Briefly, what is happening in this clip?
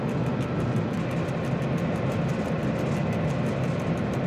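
Dr12 diesel-hydraulic locomotive's V12 diesel engine running steadily, heard from inside the cab while the locomotive rolls along.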